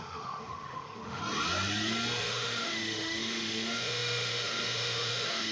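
Two-stroke auto rickshaw engine catching about one and a half seconds in, then running steadily at a fast idle.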